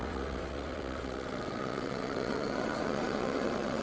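Honda NC700X motorcycle's parallel-twin engine running at low speed while riding, with a steady low note that changes about a second in.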